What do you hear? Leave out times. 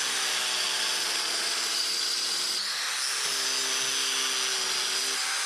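Handheld circular saw running and cutting through a melamine-faced MDF board, with a steady high whine over the cutting noise.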